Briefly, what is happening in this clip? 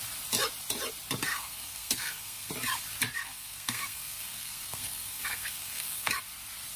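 Chili sambal with dried squid and green tomato sizzling in oil in a wok, with a steady hiss, while a metal spatula stirs it, scraping and clinking against the wok at irregular intervals.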